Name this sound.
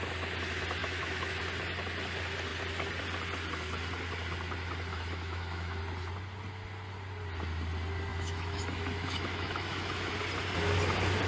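construction machine engine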